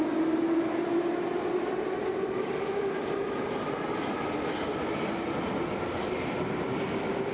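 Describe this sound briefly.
Ezh3 metro train pulling out of a station. A thump comes first.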